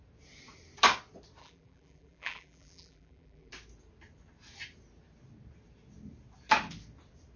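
Handling noise: five or so sharp knocks and clicks of hard objects being picked up and put down, including a knife, with a little rustling between them; the loudest knocks come about half a second in and near the end.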